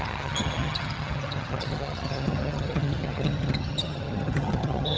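Basketball game on an indoor court: a ball thumping on the floor several times at an uneven pace, with short high-pitched sneaker squeaks and one longer squeal near the end.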